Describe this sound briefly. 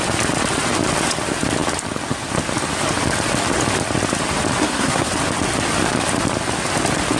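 Steady rain falling on wet grass and puddles, an even continuous patter.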